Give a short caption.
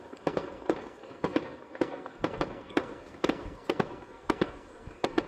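Firework display.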